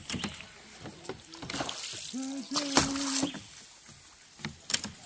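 Bamboo raft being poled along a river: scattered knocks of the bamboo pole and splashing water. About two and a half seconds in, a held low note lasts about a second.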